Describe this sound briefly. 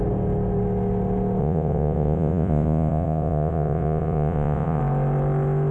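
2010 Yamaha YZF-R1's crossplane inline-four engine, breathing through a Yoshimura slip-on muffler, on the move under throttle.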